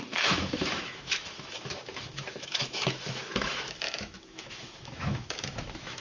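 Cardboard boxes being handled as a boxed unit is slid and lifted out of a cardboard shipping carton: scraping, rustling and small knocks, with one sharp knock less than half a second in.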